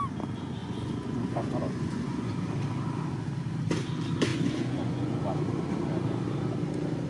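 A single short, arched squeak from an infant macaque just after the start, over a steady low background rumble, with two faint clicks about four seconds in.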